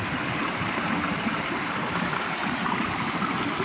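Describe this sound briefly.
Shallow creek water running over rocks and stones: a steady rushing and babbling that holds level.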